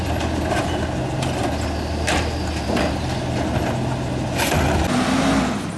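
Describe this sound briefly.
Natural-gas automated side-loader garbage trucks running, their arms lifting and tipping carts into the hopper. About half a dozen loud bangs and clatters as carts and trash hit the truck body.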